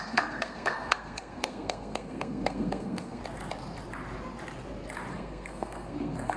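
Celluloid-style table tennis balls clicking off paddles and the table in a rally, a quick run of sharp clicks that thins out about three and a half seconds in, with a faint murmur of voices in the background.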